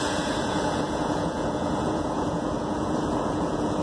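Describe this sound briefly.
Diesel-electric freight locomotives of a stopped train idling, a steady engine drone with a constant low hum.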